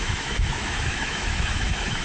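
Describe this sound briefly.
Steady rushing of running water.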